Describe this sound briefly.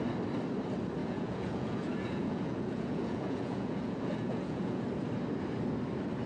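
Train of passenger coaches rolling across a steel girder trestle bridge: a steady noise of wheels on the rails over the bridge.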